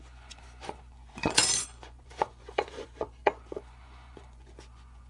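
Steel square and styrene strip handled on a wooden workbench: a short scrape about a second in, followed by a few sharp metallic clicks.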